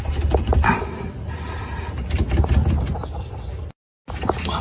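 Rust-seized intermediate steering shaft's universal joint being twisted and tugged by hand on the steering rack's input splines: a few sharp metal clicks and knocks, with a cluster of them two to three seconds in, over a low steady hum. The sound cuts out briefly near the end.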